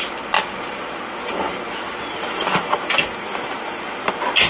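A steady hiss with scattered knocks and rustles: a sharp knock about half a second in, softer knocks and rustling through the middle, and another sharp knock near the end.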